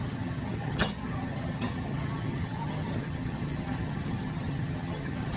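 A kitchen knife set down on a plastic cutting board with one sharp clack about half a second in, then lighter clinks, over a steady low kitchen rumble.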